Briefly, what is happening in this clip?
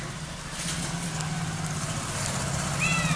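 A motor vehicle's engine passing.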